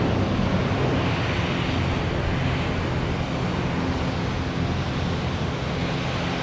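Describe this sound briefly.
Jet airliner's engines at takeoff power.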